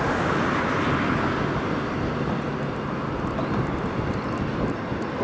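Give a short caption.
Transperth A-series electric multiple-unit train approaching and slowing into a station against a steady outdoor rush.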